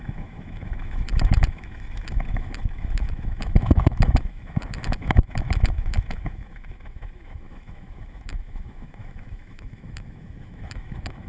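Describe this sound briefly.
Mountain bike descending a dirt downhill trail, heard from the rider's camera: tyres rumbling over the dirt and wind on the microphone, with the bike rattling and clunking over bumps.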